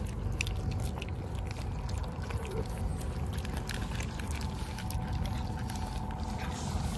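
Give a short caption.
Several cats eating wet cat food and dry kibble close up: many small wet clicks and smacks of chewing and licking, over a steady low rumble.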